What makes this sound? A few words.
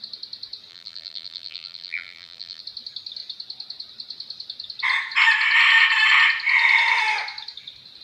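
junglefowl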